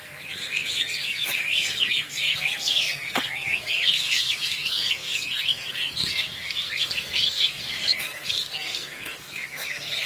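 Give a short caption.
A chorus of many small birds chirping at once: a continuous tangle of short, high notes with no pause.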